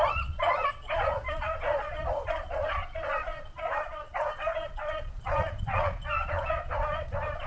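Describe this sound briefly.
A pack of beagles baying on a run, many voices overlapping in a continuous chorus of short cries.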